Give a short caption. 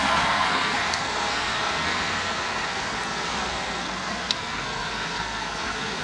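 Steady street traffic noise.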